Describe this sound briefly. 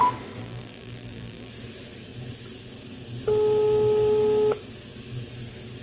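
Mobile phone on speakerphone placing a call.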